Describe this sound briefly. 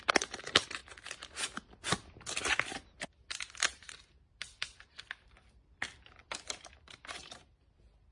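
Parcel unboxing: packing tape on a cardboard box is slit and torn and the flaps are handled, in dense rustling bursts.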